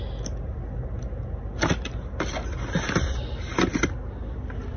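Light handling noise: a few soft clicks and rustles about two, three and four seconds in, over a low steady hum.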